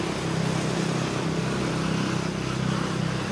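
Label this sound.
engine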